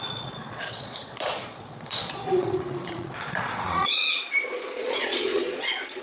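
Close-miked mouth sounds of eating chicken and rice by hand: wet clicks, smacks and chewing, with a few short high chirps among them.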